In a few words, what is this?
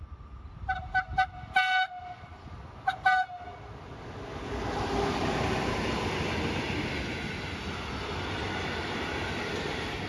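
train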